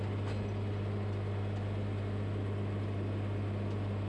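Tractor engine running steadily and driving a vertical TMR feed mixer's augers through the PTO, a constant low hum, as the last of the feed is unloaded.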